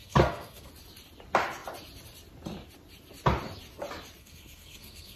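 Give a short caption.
A cleaning toothbrush scrubbing a wet baking-soda and dish-soap paste into shirt fabric.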